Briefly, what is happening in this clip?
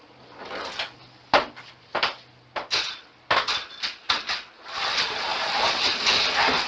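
A series of sharp knocks and clatters.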